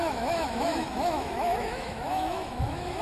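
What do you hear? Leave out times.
Several 1/8-scale nitro RC buggies, with small glow-fuel two-stroke engines, racing together. Their high-pitched engine whines overlap and keep rising and falling as the cars accelerate down the straights and back off for the corners.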